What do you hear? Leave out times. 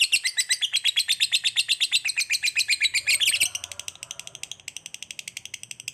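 Fischer's lovebird singing a long, rapid chattering trill.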